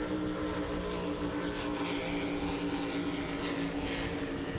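Twin outboard engines of an RNLI rigid-inflatable lifeboat running at speed, a steady drone that holds its pitch.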